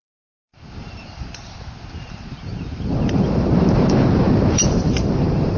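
Wind buffeting the phone's microphone, getting louder about halfway through, with a sharp click near the end: a driver striking a golf ball.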